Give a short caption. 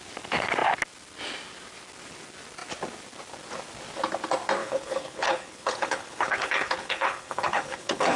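Irregular clicks, taps and clatter of hands working on a 17.5-inch truss Dobsonian telescope, handling its wooden upper cage and metal truss fittings.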